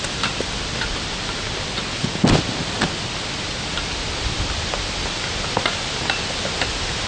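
Scattered light clicks and taps, with one loud sharp knock about two and a half seconds in, over a steady quiet background.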